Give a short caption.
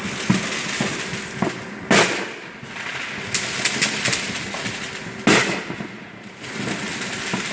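Many fireworks going off all around.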